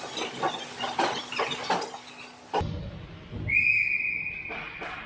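Referee's whistle blown once in an ice hockey game: a single steady high tone lasting about a second, a little over halfway through. Before it comes a stretch of rapid clicks and knocks.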